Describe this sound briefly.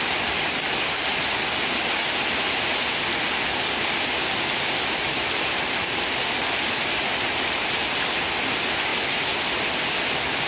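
Steady rain falling on leaves, rocks and wet stone paving, an even hiss of countless drops.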